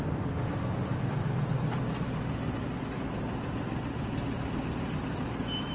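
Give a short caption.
2005 Ford F-250 pickup's gasoline engine idling, a steady low rumble.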